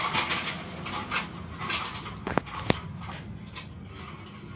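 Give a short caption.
PVC electrical insulating tape being pulled off its roll and wound around a wire joint, in several short noisy pulls.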